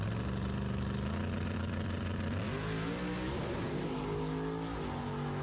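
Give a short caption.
Drag race car engines idling loud and rough at the starting line.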